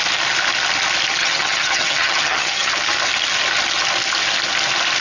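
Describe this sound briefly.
Chicken deep-frying in a pot of hot oil: a steady crackling sizzle.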